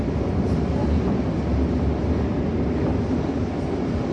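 Toei 5300 series subway train running, heard inside the passenger car: a steady low rumble of wheels and motors in the tunnel, with no change in speed.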